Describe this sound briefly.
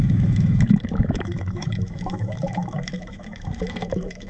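A scuba diver breathing underwater through a regulator.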